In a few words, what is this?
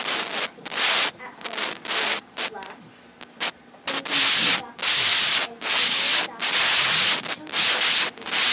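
rubbing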